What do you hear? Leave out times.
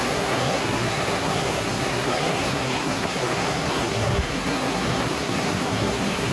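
A waterfall pouring over rock into a pool, a steady, loud rush of water.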